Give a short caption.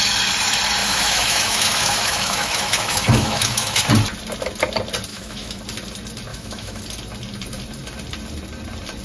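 A few light knocks and taps on a frying pan.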